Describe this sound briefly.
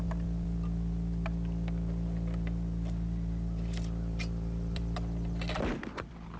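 Flintlock muzzle-loaders being loaded and fired: small clicks and taps of loading.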